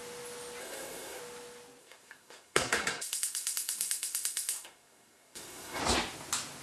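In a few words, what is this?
pressure cooker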